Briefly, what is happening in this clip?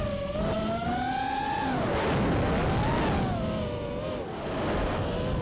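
Four brushless motors (T-Motor F40 III 2306 2750KV) of a 5-inch FPV racing quad whining, the pitch rising and falling with throttle as it turns, over heavy wind rumble on the onboard microphone.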